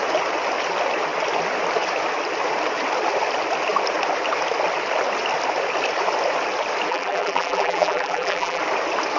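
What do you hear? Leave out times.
Shallow rocky river at low dry-season flow, its water running over and between large boulders in small cascades: a steady, even babbling rush.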